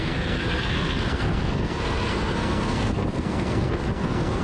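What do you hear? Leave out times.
Onboard sound of a racing kart at speed: its engine runs continuously, the note rising and falling, under heavy wind noise on the microphone.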